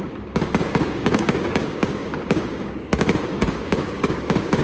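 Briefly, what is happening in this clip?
Fireworks display.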